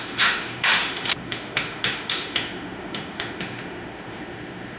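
Hand twist spice grinder being turned: a run of short, gritty grinding strokes, about two a second at first, then quicker and fainter, stopping about three and a half seconds in.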